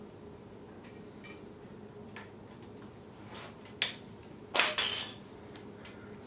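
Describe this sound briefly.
Light metallic clicks and clinks of a hex key working the triple clamp pinch bolts on a motorcycle fork leg, scattered and irregular.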